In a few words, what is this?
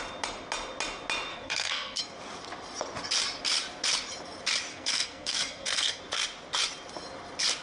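hammer on anvil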